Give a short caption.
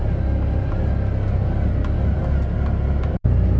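Side-by-side UTV engine running steadily while driving, heard from inside the cab.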